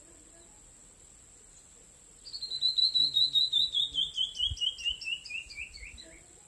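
A bird sings a quick run of about twenty short, clear notes that step steadily down in pitch and fade toward the end, starting about two seconds in.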